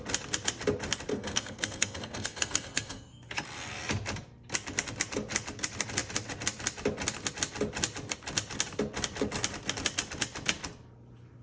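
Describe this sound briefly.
1950 Royal Quiet Deluxe portable manual typewriter being typed on at a brisk pace.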